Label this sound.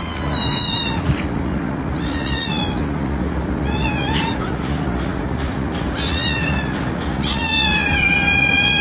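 cat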